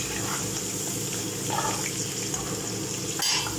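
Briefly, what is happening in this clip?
Vegetable chunks frying in bubbling oil in a pan, a steady sizzle, with a metal slotted spoon clinking against the pan a few times.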